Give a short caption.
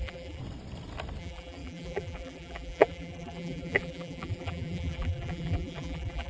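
Road bicycle riding at speed, heard from a camera clamped to its handlebar: a steady low rumble of wind and tyres on asphalt.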